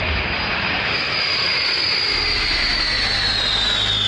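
Boeing C-135-family four-engine jet on approach with gear down, passing low overhead. Its engines give a steady roar with a high whine; the sound grows louder about a second in, and the whine drops in pitch near the end as the aircraft goes by.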